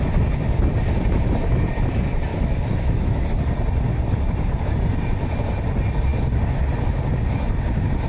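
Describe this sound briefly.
Express passenger train running at speed, heard from inside an LHB coach by an open door or window: a steady, loud rumble of the coach wheels on the rails.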